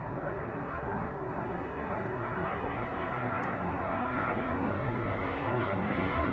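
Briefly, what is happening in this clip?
Skymark Airlines Boeing 737-800 jet passing low on landing approach.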